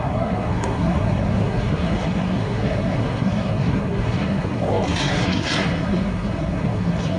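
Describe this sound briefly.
Engine of a yellow loader tractor running steadily.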